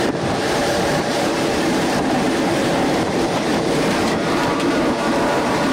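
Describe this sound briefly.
Passenger train running along the track, heard from an open carriage window: a loud, steady rumble and rattle of the wheels with scattered clicks over the rail joints.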